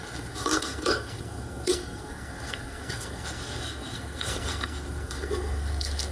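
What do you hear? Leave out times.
Chipboard and paper being handled and pressed by hand: scattered sharp clicks and taps.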